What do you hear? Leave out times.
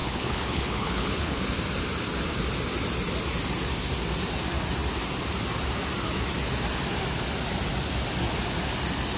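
Water pouring over a stone weir and crashing into the pool below: a steady, loud rush of falling water.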